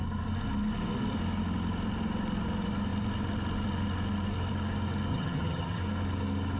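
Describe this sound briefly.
Pietenpol Air Camper's Corvair-based air-cooled flat-six engine and propeller at takeoff power, on the takeoff roll and climb-out.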